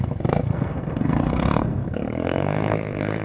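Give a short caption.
Off-road motorcycle engine revving hard, its pitch rising and falling as it pulls away.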